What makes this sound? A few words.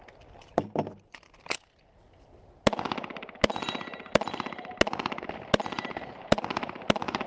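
gunshot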